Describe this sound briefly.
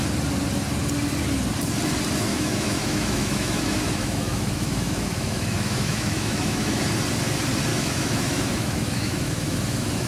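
A steady low drone of a running engine, unchanging in level, with no distinct events.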